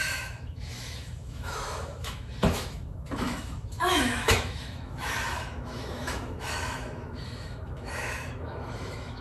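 A woman breathing hard and fast from exertion mid-workout, with a short voiced gasp near the middle. Two sharp knocks, one a little under two and a half seconds in and one a little over four and a half, are the loudest moments.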